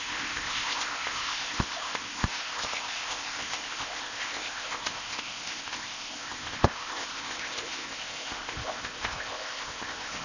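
Steady rain falling on wet pavement and a metal street drain grate, with a few sharp ticks now and then.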